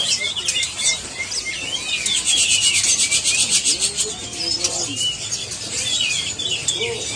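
Many small caged songbirds chirping and twittering together, with a fast, dry, rasping rattle in the middle.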